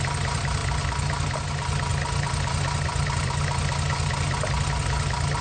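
1975 Mercedes 280 SL's M110 twin-cam straight-six idling steadily with one cylinder's spark plug lead pulled off. The engine note and revs do not drop, the sign that this cylinder is the one misfiring.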